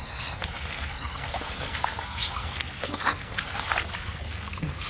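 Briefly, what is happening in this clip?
Water from a garden hose shower-spray nozzle pouring steadily into a stainless steel bowl of cut fish pieces.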